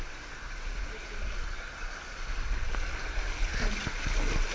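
Water running down a water slide's start chute, a steady rush that grows louder about three and a half seconds in as the rider enters the tube, with splashing and a few short knocks.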